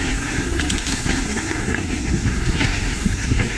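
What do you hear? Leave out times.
Mountain bike rolling at speed along a dirt singletrack: a steady rumble of knobbly tyres on packed dirt and gravel, with the bike's frame and drivetrain clattering and a few sharp knocks over bumps.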